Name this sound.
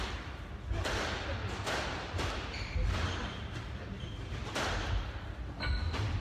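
squash ball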